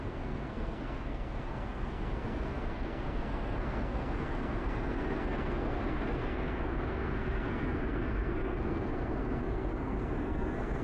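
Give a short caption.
Jet noise from the two General Electric CF6-80C2 turbofans of an Airbus A300-600ST Beluga climbing out at takeoff power.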